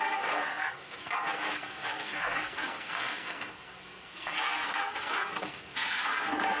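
Long-handled metal ladle stirring and scraping in a large aluminium pot of bubbling, sizzling beef biryani masala. The stirring eases for about a second midway, then starts again.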